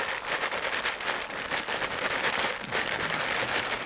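Plastic bag of dry pasta crinkling as the pasta is shaken out of it into a pot of boiling water, a dense, steady rustle of small clicks.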